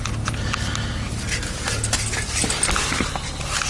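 Steady low hum of the pickup running in its cab, with a scattering of light clicks and knocks from handling close to the microphone.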